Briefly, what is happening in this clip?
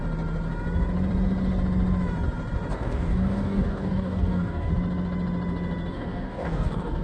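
Diesel garbage truck idling while parked.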